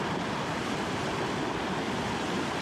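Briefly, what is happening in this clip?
Whitewater river rapids rushing steadily, a dense, even roar of churning water.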